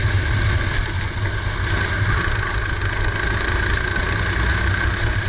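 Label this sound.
kart engine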